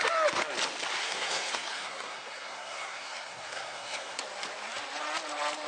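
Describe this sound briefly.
Radio-controlled catamaran speedboat's brushless electric motor whining.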